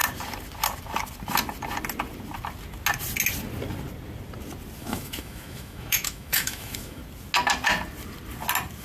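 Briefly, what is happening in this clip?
Irregular light metallic clicks and ticks of a socket and ratchet on an engine oil pan drain plug as it is refitted with a new washer and tightened, with a few sharper clicks now and then.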